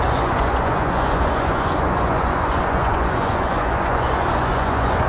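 Insects trilling steadily in the woods: a continuous high-pitched tone that swells briefly a few times.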